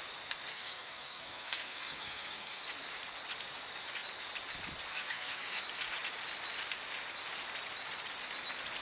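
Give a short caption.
Hundreds of wind chimes tinkling with many light, scattered strikes over a steady high-pitched hiss.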